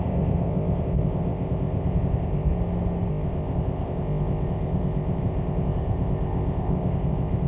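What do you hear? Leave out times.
Rotax 912 Xtra flat-four aircraft engine and propeller running at full takeoff power: a loud, steady engine note held through the takeoff roll and lift-off of a light bushplane.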